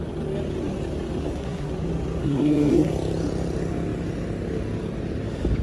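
Street traffic: a motor vehicle's engine running past, swelling a little about two and a half seconds in.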